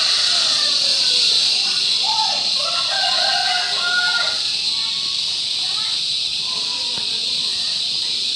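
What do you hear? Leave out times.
Outdoor rural yard background: a steady high hiss.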